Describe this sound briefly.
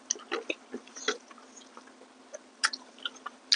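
Close-miked eating: chewing with wet mouth smacks and clicks, irregular and short, coming in little clusters.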